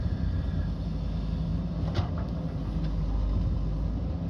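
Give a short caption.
JCB backhoe loader's diesel engine running steadily under load while the backhoe digs, with short sharp knocks now and then as the bucket and arm work the rocky soil.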